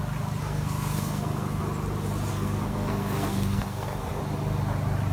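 Steady low mechanical hum, with a short dip about four seconds in.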